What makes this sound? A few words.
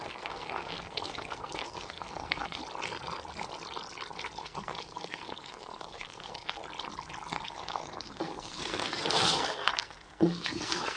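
cooking pot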